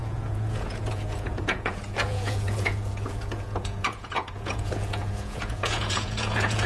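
A flat-head screwdriver prying at a plastic push-pin clip on a car's radiator support: irregular clicks and scrapes of metal on plastic as the clip is worked up, over a steady low hum.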